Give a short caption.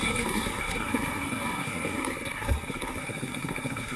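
Single-cylinder four-stroke dirt bike engine, a Honda CRF450X, running as it rides a rough trail.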